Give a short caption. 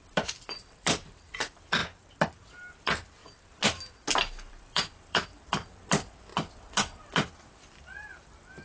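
Gränsfors Bruk Large Swedish Carving Axe hewing a split cherry spoon blank held upright on a chopping stump.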